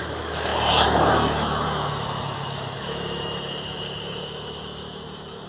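A motor vehicle passing: a low engine hum that swells to its loudest about a second in, then fades away.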